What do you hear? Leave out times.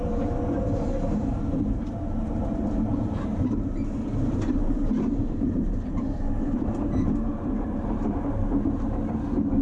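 Running noise of an E257 series electric train heard from inside the car: a steady rumble of wheels on rail with a low hum.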